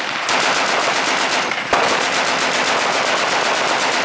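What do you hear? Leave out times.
Colt-Browning M1895 'potato digger' belt-fed machine gun firing one long full-auto burst of .30-06 rounds.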